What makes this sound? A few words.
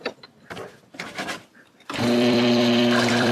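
milling machine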